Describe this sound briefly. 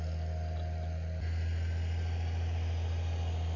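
International Farmall 756 tractor engine running steadily under load while pushing deep snow.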